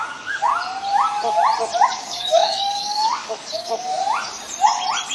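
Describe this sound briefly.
Tropical rainforest chorus of animal calls: steady rapid pulsed trills.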